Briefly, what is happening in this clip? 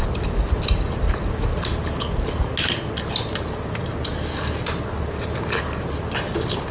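Abalone shells clicking and scraping against a plate as they are handled, with scattered sharp clicks and eating sounds.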